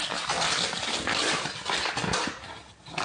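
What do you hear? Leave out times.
Paper flour packet being handled and opened, several short crinkling rustles of paper.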